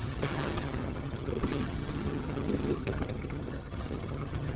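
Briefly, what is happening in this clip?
Wind buffeting the microphone of a camera riding on a mountain bike descending a dirt trail, mixed with tyre roll on dirt and frequent knocks and rattles from bumps.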